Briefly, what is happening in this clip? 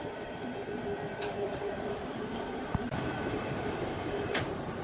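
Sawmill machinery running steadily, an overhead hoist handling heavy timber beams. It gives a continuous mechanical drone with whining tones that shift in pitch, metallic squeals and a few sharp knocks.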